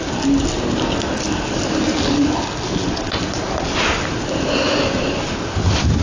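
A kitten scampering and pouncing on a tile floor: faint scuffling with three sharp clicks a little after three seconds in, and a low thump near the end.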